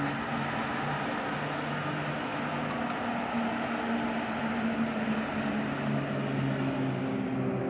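A formation of nine Pilatus PC-7 single-engine turboprop trainers flying past: a steady propeller drone under a broad rushing engine noise. The higher part of the noise dies away near the end.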